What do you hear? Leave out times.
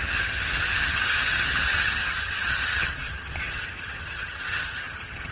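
Mountain bike descending dry dirt singletrack, heard from a mounted GoPro: a steady rush of wind and tyres rolling on dirt.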